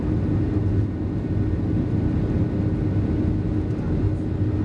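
Boeing 737-800 cabin noise at a window seat over the wing while the airliner taxis. Its CFM56-7B jet engines give a steady hum with a constant tone over a low rumble.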